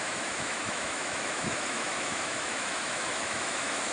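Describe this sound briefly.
Muddy floodwater in a swollen river rushing and churning in turbulent eddies, a steady rushing noise, with a little wind buffeting on the microphone.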